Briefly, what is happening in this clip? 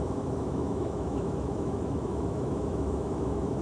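Steady cabin drone inside a climbing Bombardier CRJ-700 regional jet: its two rear-mounted General Electric CF34 turbofans at climb power and the airflow over the fuselage. It is an even, unbroken hum with a held mid-low tone.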